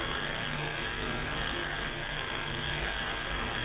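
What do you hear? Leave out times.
A steady droning hum with hiss.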